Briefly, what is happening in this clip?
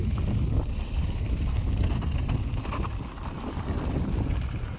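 Mountain bike descending a dirt trail: the tyres roll and crunch over the ground and the bike rattles and knocks over bumps, under steady wind rush on the microphone.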